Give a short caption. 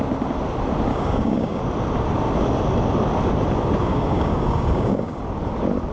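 Enduro motorcycle engine revving hard, its pitch rising and falling again and again as the throttle is opened and closed.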